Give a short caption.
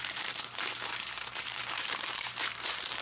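Clear plastic overwrap on a pack of paper microwave popcorn bags crinkling in bouts as it is handled and opened.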